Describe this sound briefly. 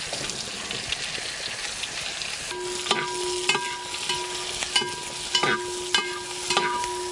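Onions, green chillies, cashews, whole spices and fresh mint sizzling in hot oil and ghee in a large aluminium pot.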